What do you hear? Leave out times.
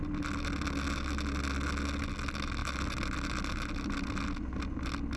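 Onboard sound of a TaG racing kart's 125cc two-stroke engine running at racing revs.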